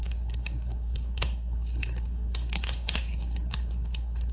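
Clear plastic photocard sleeve crinkling and crackling as a card is pushed into it by hand, in scattered sharp crackles that bunch up about one and a half seconds in and again around three seconds in, over a steady low hum.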